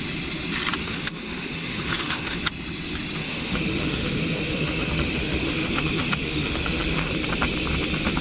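A pot of ramen boiling on a gas stove: a steady burner rush under bubbling and spattering that thickens and grows louder about four seconds in. A few light clicks in the first three seconds.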